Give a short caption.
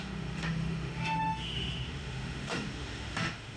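Meat cleaver chopping goat meat on a wooden stump chopping block.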